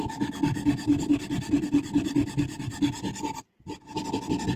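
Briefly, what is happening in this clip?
Sharpening stone stroked quickly back and forth along a scissor blade's edge.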